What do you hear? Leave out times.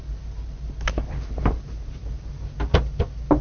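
Scattered sharp clicks and taps from a hand working the plastic control knobs and casing of a Lakewood window fan.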